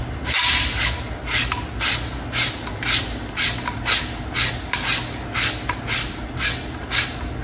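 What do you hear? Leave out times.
Sharp metallic clicks from hand work on an Audi R8 front shock absorber.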